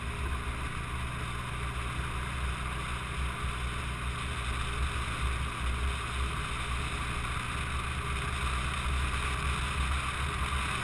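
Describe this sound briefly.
Car driving along at a steady speed, heard from on board: the engine runs at a low, even note under a constant rush of wind and road noise.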